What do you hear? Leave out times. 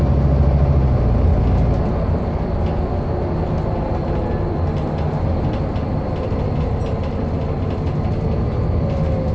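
Inside a Scania N230UD Enviro400 double-decker bus on the move: the five-cylinder diesel engine runs with road and tyre noise.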